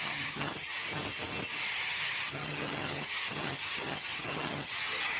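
Electric angle grinder running and grinding the cut edge of a rolled carbon-steel duct segment, the sound surging and easing again and again as the disc bites the metal.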